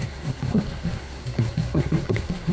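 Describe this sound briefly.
Dark green oil pastel drawn in quick short strokes across paper.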